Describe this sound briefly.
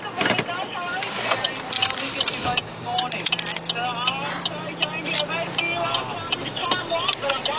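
Indistinct talking inside a car cabin, with scattered sharp clicks and knocks.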